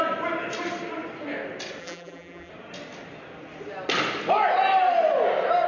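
Steel longsword blades clashing in a fencing exchange: several sharp, separate strikes over the first four seconds. About four seconds in comes a harder strike, followed at once by a loud drawn-out shout.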